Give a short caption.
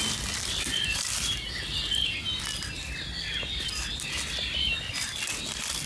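Small birds chirping repeatedly in dry forest.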